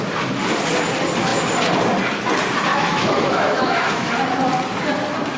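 Indistinct chatter of people in a large hall, with dogs' claws and people's footsteps tapping on the wooden floor as the dogs are walked on leads.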